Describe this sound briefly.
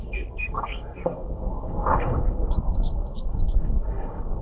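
Small birds chirping faintly.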